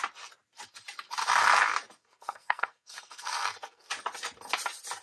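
Stiff glossy photo paper rustling and crackling as hands roll it into a tube and line up its edges, in several bursts, the loudest about one and a half seconds in.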